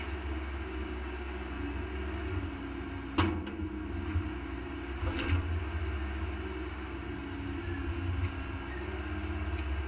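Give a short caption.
Mini excavator's diesel engine running steadily, its note wavering as the arm and bucket are worked.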